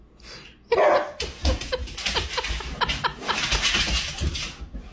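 Golden retriever barking at a rubber chicken toy: a loud first bark about a second in, then a quick run of short barks, about three a second.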